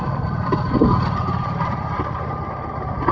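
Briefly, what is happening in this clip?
Motorcycle engine running with a steady hum, with three short knocks.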